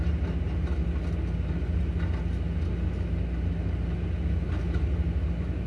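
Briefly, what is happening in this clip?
SANY SY335C excavators running, with a hydraulic breaker hammering rapidly into a pile of asphalt blocks: a steady low rumble of fast blows, broken now and then by short sharper clatters.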